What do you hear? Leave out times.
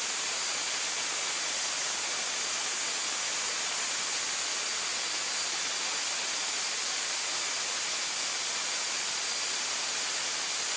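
F-35B's F135 jet engine running on the deck with a high turbine whine.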